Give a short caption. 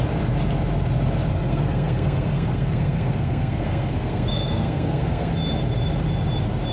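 Interior of a MAZ-203 city bus under way: a steady engine drone with road noise.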